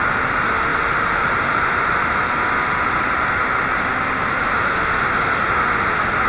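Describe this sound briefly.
Onboard sound of the Wolf GB08 Honda sports prototype at speed on a straight: a steady rush of wind over the open cockpit, with the engine running faintly underneath.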